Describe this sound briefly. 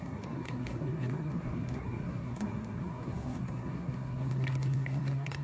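Dog chewing and crunching through the bones and skin of a whole halibut, with scattered sharp cracks and clicks.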